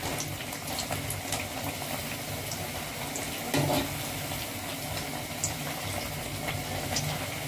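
Battered bottle-gourd bhajiya frying in hot oil in a kadhai: a steady bubbling sizzle with scattered small pops. About three and a half seconds in there is a single knock of the slotted spoon against the pan as the fritters are turned.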